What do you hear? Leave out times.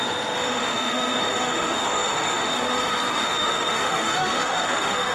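Metal fabrication plant noise.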